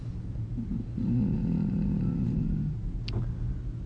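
A young man's low, closed-mouth hum, a drawn-out wavering "mmm" of about two seconds while he decides, over a steady low background hum. A single sharp click comes near the end.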